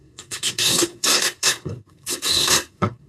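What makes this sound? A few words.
cordless drill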